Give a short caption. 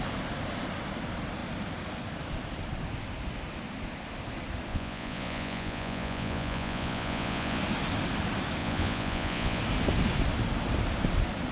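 Rough Atlantic surf breaking and washing over rocks below a low cliff.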